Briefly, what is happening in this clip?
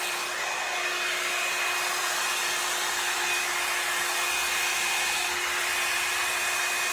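Revlon Salon paddle-brush hair dryer and styler running steadily: a constant rush of air with a steady high motor whine.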